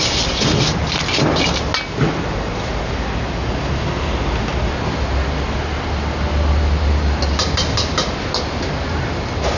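Metal ladle clanking and scraping against a wok as stir-fried mantis shrimp are tossed, over the steady low rumble of a gas wok burner. Near the end a few more sharp scrapes come as the food is ladled out of the wok onto a plate.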